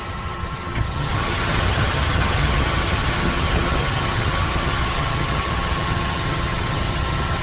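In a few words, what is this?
laptop fan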